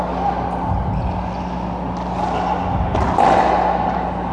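Racquetball rally: the ball smacked by racquets and rebounding off the walls of an enclosed court. One loud, sharp hit comes about three and a half seconds in and echoes in the court, with fainter hits before it, over a steady low hum.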